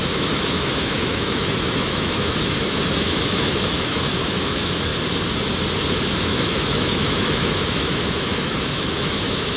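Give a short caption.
Heavy hail mixed with rain pelting a timber deck, a covered barbecue and a lawn, making a dense, steady noise of countless small impacts.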